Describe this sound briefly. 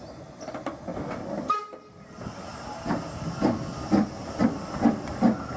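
0-6-0 saddle-tank steam locomotive moving off.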